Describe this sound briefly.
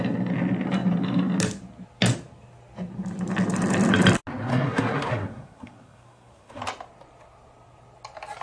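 Marbles released at a gate clatter.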